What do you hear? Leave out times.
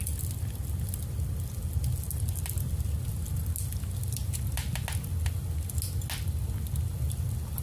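Paper ephemera and craft supplies being handled at close range: scattered small clicks and taps.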